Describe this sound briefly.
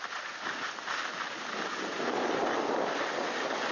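Steady rushing noise of skiing downhill: wind buffeting the microphone and skis sliding over packed snow.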